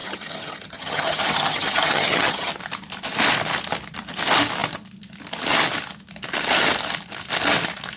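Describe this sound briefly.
Clear plastic packaging bag crinkling and rustling as it is handled and pulled off a toy dart blaster.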